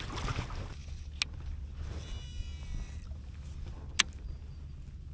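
Handling noises aboard a fishing kayak over a steady low rumble: a short rush of noise at the start, a sharp click, a brief buzzing rattle in the middle and another sharp click near the end.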